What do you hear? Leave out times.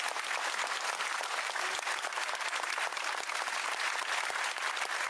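Sustained applause from a large assembly of people, many hands clapping at an even level throughout. It greets the announcement of an election result.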